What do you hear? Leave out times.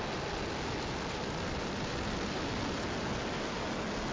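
Starship SN10's Raptor rocket engines firing in the landing burn.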